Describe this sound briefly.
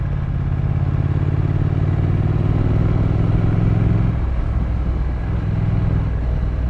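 Triumph Scrambler 900's parallel-twin engine running under way, rising in pitch as it accelerates and dropping back at each of several gear changes.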